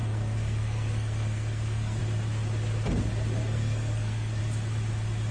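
Steady low hum of a car engine idling, with one sharp thump a little over two and a half seconds in.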